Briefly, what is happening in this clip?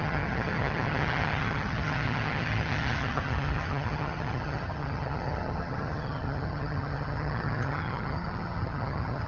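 Rural early-morning ambience: a steady low rumble of distant road traffic that swells gently now and then, with a few faint, short, high bird chirps scattered through.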